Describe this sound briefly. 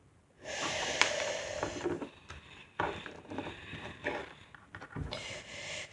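A person's breathy, hissing mouth noises in short bursts.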